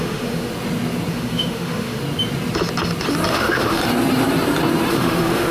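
Haas EC-300 horizontal CNC mill running inside its enclosure: a steady machine hum with several sharp clicks, growing louder about three seconds in.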